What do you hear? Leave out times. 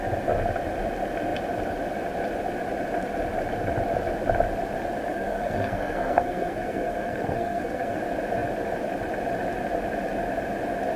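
Underwater ambience picked up by a camera mounted on a speargun: a steady, muffled hiss with a few faint clicks scattered through it.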